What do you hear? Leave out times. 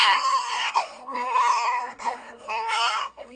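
Newborn baby crying from the pain of a vaccine injection just given in the leg.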